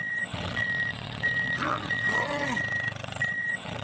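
Vehicle reversing alarm beeping evenly, about one and a half beeps a second, over a steady low engine hum as the mini tractor backs up its trolley.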